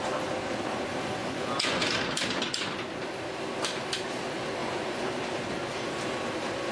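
Steady running noise of an EP2D electric multiple unit heard from inside the passenger car while it travels at speed. About one and a half seconds in comes a cluster of sharp knocks, and two more about three and a half seconds in.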